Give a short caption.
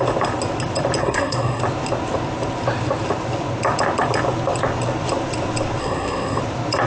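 Wire whisk stirring and clinking against a small ceramic bowl, mixing olive oil into a thick spice-rub paste to thin it out. Irregular clinks throughout.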